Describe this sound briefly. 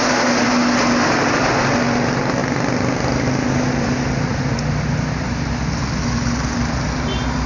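Loaded cargo truck's diesel engine running as the truck pulls up the bend and passes close by, with tyres hissing on the wet road.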